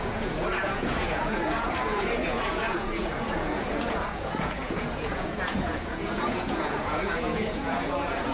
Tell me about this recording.
in the Parks and the temples, Sony PCM D50+ Soundman OKM II